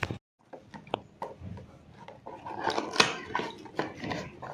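Handling of a small cardboard earbud box as its flaps are opened, with light rustling of plastic wrap: scattered small clicks and rustles, the sharpest click about three seconds in.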